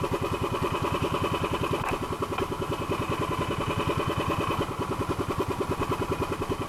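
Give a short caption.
Small engine of an outrigger fishing boat running steadily, with a fast, even pulse, heard faintly.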